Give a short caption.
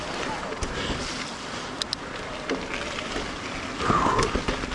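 Vitus E Sommet e-mountain bike rolling down a rocky, gravelly trail: tyres crunching over stones and the bike rattling, with frequent sharp knocks, under the rumble of wind on a bike-mounted action camera.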